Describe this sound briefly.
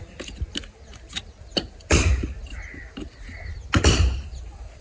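Hand-tool work.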